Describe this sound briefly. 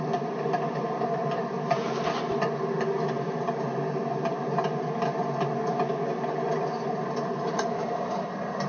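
Miniature railroad train running along the track: a steady mechanical running noise with scattered sharp clicks and ticks, typical of wheels passing over rail joints.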